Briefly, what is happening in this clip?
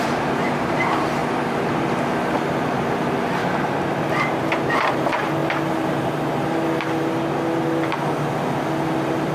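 Volvo EC380HR high-reach demolition excavator running steadily, its engine and hydraulics droning.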